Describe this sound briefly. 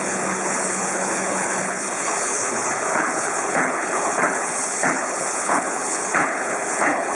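Industrial laundry machinery running with a loud, steady hiss.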